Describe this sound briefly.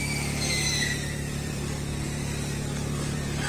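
Power tool motor running with a steady low hum.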